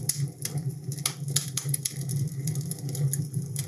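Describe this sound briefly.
Open fire crackling and popping in a stone fireplace, with irregular sharp snaps over a steady low hum.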